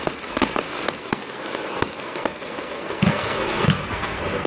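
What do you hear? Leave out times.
Aerial fireworks display.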